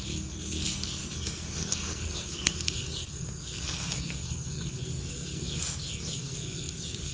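Small birds chirping, a rapid run of short falling chirps, over a steady low rumble of outdoor ambience. A few faint clicks come from a knife cutting open a charred, fire-roasted wax gourd.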